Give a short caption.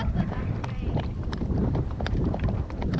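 Horses' hooves striking a dirt track, a run of short irregular knocks over a steady low rumble.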